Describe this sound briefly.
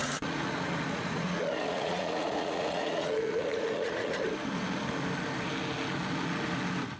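Electric blender motor running at full speed, grinding dried red chillies and whole spices with water into a wet masala paste. It starts abruptly and runs steadily.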